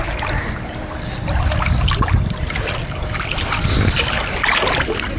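Small waves lapping and splashing around model boat hulls on a lake, with a low wind rumble on the microphone.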